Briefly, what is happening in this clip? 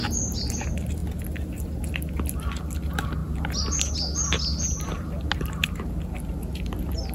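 Cat chewing a mix of dry kibble and wet food right at the microphone.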